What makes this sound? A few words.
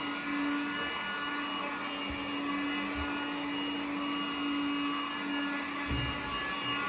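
window vacuum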